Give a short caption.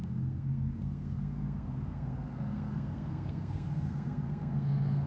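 A steady low rumbling hum with a few held low pitches, like a motor running.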